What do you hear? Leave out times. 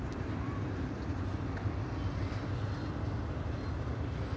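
Double-stack intermodal freight train's well cars rolling past, a steady low rumble of steel wheels on the rails with a few faint clicks.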